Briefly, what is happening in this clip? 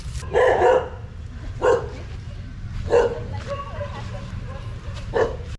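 Dogs barking in kennels.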